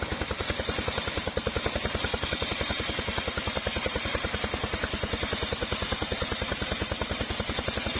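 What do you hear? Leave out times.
Engine-driven homemade circular saw bench running steadily while its blade rips a teak log lengthwise into boards, with the engine's rapid, even firing under the hiss of the cut.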